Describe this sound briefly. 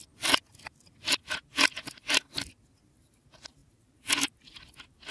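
Plastic Lego bricks clattering and clicking as hands rummage through a loose pile on a baseplate, handling and snapping pieces.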